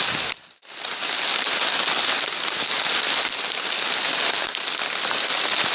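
Steady light rain falling on a tarp and the surrounding woods, a continuous hiss with scattered sharper drop ticks. The sound cuts out briefly about half a second in and then comes back.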